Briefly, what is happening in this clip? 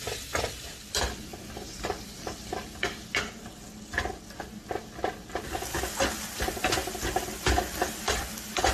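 Wooden spatula stirring diced tomatoes and garlic frying in a nonstick pan: a steady sizzle with many quick knocks and scrapes of the spatula against the pan.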